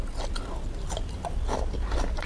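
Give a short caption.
Close-miked chewing of a mouthful of butter chicken and naan: wet mouth clicks and smacks throughout.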